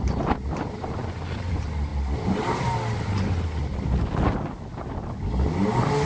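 Chevy Cruze's 1.4-litre turbo four running through a new Flowmaster Force II cat-back exhaust with dual tips, heard at the tailpipes: a low, steady exhaust rumble that rises and dips slightly.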